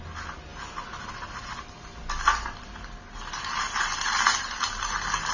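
Crinkling, rustling plastic-bag noise from a video playing through a smartphone's speaker, picking up about three and a half seconds in.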